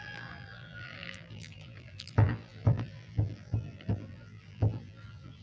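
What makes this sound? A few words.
footsteps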